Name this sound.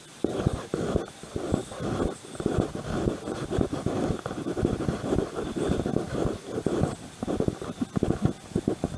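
clothing rustle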